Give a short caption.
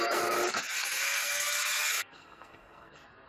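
Angle grinder with a cut-off wheel cutting through a metal tube, a loud grinding screech over the motor's whine.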